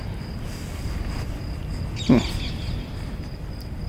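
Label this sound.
puppy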